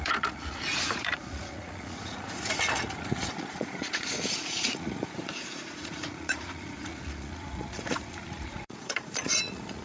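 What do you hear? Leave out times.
A cleaver chopping raw chicken feet on a round wooden chopping block.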